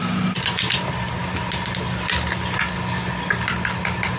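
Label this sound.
makeup compact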